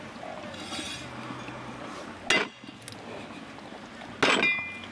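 Two sharp knocks of a steel cleaver striking a round wooden chopping block, about two seconds apart; the second leaves a brief metallic ring.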